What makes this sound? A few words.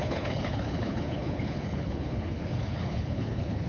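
freight train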